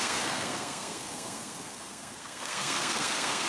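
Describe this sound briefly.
Small sea waves washing in over a pebbly shore.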